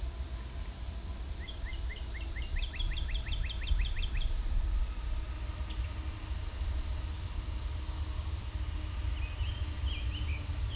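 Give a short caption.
Distant low rumble and faint hum of an approaching CSX freight train's GE diesel locomotive.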